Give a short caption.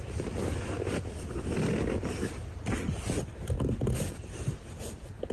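Fabric seat cover rustling and scraping in irregular strokes as it is pulled and worked down over a truck's rear seat back, a tight fit.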